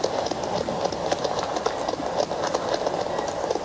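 Ghost box (spirit box) sweeping through radio stations: a steady static hiss chopped by rapid, irregular clicks, left running while a spirit is asked for an answer.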